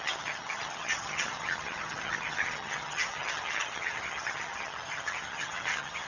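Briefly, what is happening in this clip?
A flock of ducks and Canada geese calling, mostly short quacks in quick succession that overlap, with no single call standing out.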